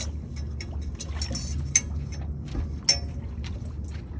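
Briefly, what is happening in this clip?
Dog claws clicking and knocking on an aluminium boat ladder and deck as a dog climbs aboard.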